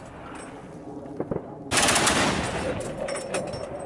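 Truck-mounted ZU-23-2 twin 23 mm anti-aircraft autocannon firing a long burst that starts about two seconds in, after a short lull.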